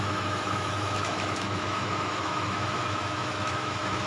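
Chicken broth boiling in a stainless steel pot under a steady hum, with a few light clicks a little over a second in as tofu cubes are tipped from a bowl into the pot.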